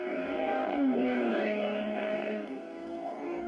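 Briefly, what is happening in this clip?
Racing car engine at speed on an old film soundtrack.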